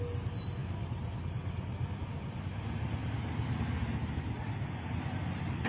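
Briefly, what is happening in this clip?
Steady low rumble of a truck and road noise.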